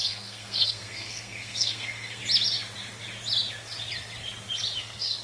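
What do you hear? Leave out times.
Outdoor birdsong: many small birds chirping in quick, short notes throughout.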